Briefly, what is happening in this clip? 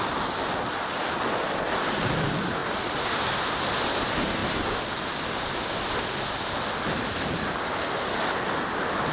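Airflow rushing over the microphone of a small camera mounted on the wing of a Graupner Cherry II electric glider in flight, a steady windy hiss. A faint high whistle rises and fades several times.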